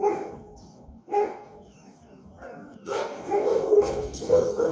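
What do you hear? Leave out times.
Dogs barking.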